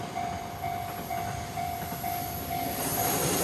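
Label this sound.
train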